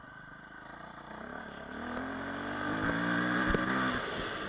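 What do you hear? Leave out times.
Off-road motorcycle engine revving up and falling back repeatedly as the bike is ridden hard over a dirt track.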